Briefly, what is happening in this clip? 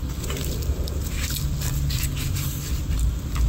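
Crisp pan-fried stuffed flatbread being torn apart by hand: scattered small crackles of the crust over a steady low hum.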